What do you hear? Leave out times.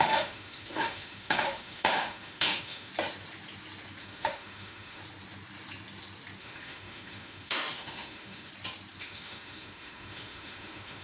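Sliced onion and garlic sizzling in hot oil in a large metal pot, stirred with a metal spoon.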